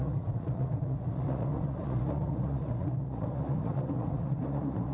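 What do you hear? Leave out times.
Tram running at speed, heard from inside the car: a steady rumble of wheels on the rails with a constant low hum under it.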